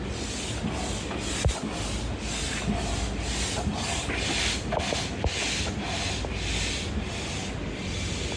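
Stand-up hand air pump worked up and down to inflate a portable vinyl swimming pool, each stroke a hiss of air, about two strokes a second, stopping just before the end. A few sharp knocks sound among the strokes, the loudest about one and a half seconds in.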